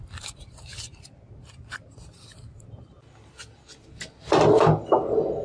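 An 18 kg steel block set down on a surface grinder's steel magnetic chuck: two quick metallic clunks about four seconds in, with a short ringing tail. Before that, faint rubbing and clicking of gloved hands handling the block.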